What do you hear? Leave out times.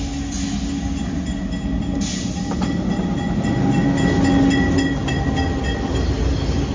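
A train rolling past on the rails.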